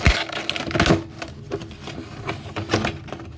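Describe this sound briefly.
Handling noise as a cardboard model-aircraft box is handled and opened on a table: irregular clicks and knocks with bursts of scraping and rustling.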